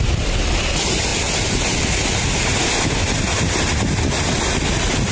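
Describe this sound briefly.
Waterfall and the cascading stream below it rushing steadily, a dense hiss of falling water.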